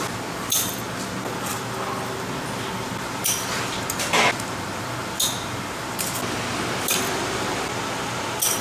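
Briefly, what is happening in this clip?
Kitchen work with liquid: sloshing and dripping.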